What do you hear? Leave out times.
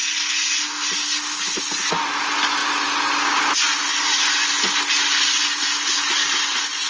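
Vacuum cleaner running, a steady motor hum under loud suction hiss that changes abruptly several times as the nozzle is worked over surfaces.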